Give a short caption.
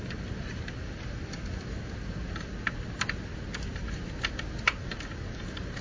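Small screwdriver and thermostat wire ends clicking and scraping against the terminals of a plastic relay panel, in scattered sharp ticks, over a steady low rumble.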